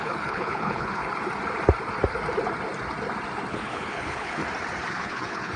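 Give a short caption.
Small mountain stream cascading over boulders: a steady rush of splashing water.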